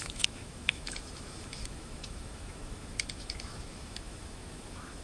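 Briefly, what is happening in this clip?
Sharp clicks from handling a handheld camera.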